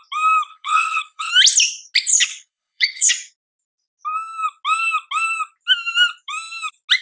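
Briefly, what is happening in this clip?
Baby macaque crying.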